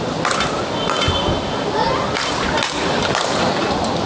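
Speedball rally: paddles striking the tethered ball in sharp, hard clicks, five hits spaced from about half a second to over a second apart.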